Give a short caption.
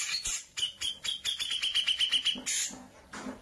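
Grey-cheeked bulbul (cucak jenggot) calling vigorously in loud bursts of harsh, rapid chattering notes, some phrases running into a fast trill.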